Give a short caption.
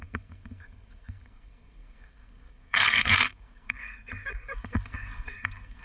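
Skis and poles crunching and scraping through deep powder snow, heard on an action camera's microphone with a low rumble of handling.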